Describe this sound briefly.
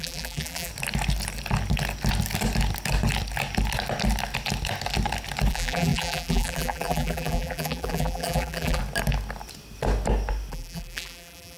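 A wire whisk beats cream cheese and whipping cream in a glass bowl. The wires tick and scrape against the glass with each stroke.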